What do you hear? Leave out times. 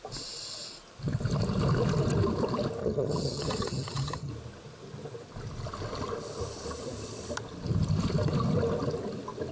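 Scuba diver breathing through a regulator underwater: a short hiss on each inhalation.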